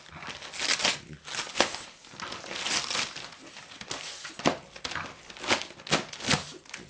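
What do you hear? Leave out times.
French bulldog tearing and crinkling the wrapping paper of a present with its teeth and paws: an irregular run of paper crackles and rips, with sounds from the dog itself now and then.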